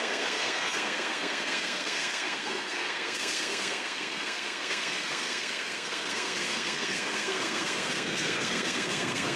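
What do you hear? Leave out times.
Freight train's tank cars and covered hopper cars rolling past, a steady rumble of steel wheels on the rails.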